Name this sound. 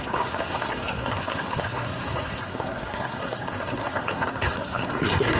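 boiling pot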